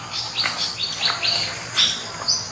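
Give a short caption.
Birds chirping: many short, high calls coming in clusters, with a single sharp click late on.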